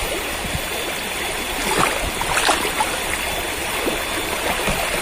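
Steady rushing of a river, with a few brief clicks about two to three seconds in.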